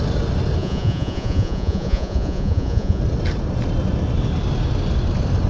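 Large intercity coach's diesel engine running with a steady low rumble, with a few brief sharp ticks or hisses about halfway through.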